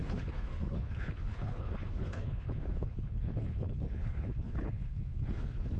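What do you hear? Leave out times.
Mountain bike descending a rocky dirt singletrack at speed: steady wind noise on the microphone, with constant rattling and knocks from tyres and frame over rocks and roots.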